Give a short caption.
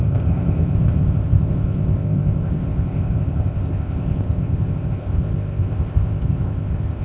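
Steady low rumble of lab ventilation, likely a fume hood's exhaust fan.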